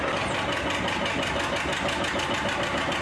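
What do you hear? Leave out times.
John Deere 830 two-cylinder diesel tractor running steadily under load as it belt-drives the flywheel of a large Buckeye oil engine, turning it over in an attempt to start it; the engine does not catch, and the drive belt is slipping a lot.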